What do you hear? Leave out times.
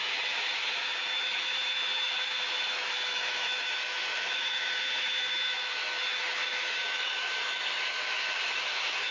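Revlon hot-air dryer brush running steadily on damp hair: the rush of its blown air with a steady motor whine of several pitches.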